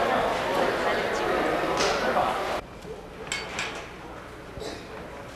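Indistinct background chatter, loud and dense, that cuts off abruptly about two and a half seconds in. It gives way to quieter room sound with a few light knocks.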